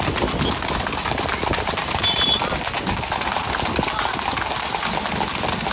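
Hooves of several ridden horses clattering on a concrete road: a dense, continuous clip-clop of many overlapping hoofbeats as the group moves along at speed.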